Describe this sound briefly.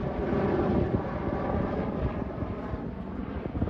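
Jet airliner engines running, a steady rush of noise with several whining tones held through it.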